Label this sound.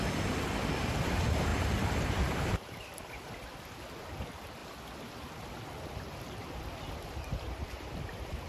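river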